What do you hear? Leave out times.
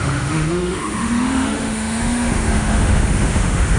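Diesel pickup engine revved hard to roll coal, loud and rough.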